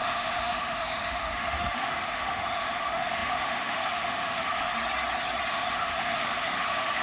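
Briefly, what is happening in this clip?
LNER A4 Pacific steam locomotive 60007 standing at the platform, its steam hissing steadily without a break.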